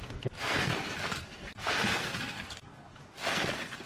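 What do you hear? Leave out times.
Steel shovel scooping wet concrete from a metal wheelbarrow and tipping it into a wooden countertop form.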